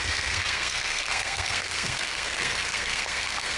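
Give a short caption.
Audience applauding steadily.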